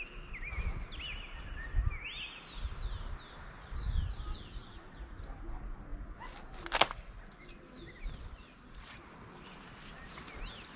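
Small birds chirping in short rising and falling notes, busiest in the first half, over the low thuds of footsteps on a rocky dirt trail. One sharp click comes about seven seconds in.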